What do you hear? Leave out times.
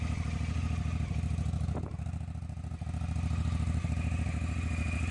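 Honda Africa Twin's 998 cc parallel-twin engine idling steadily just after starting.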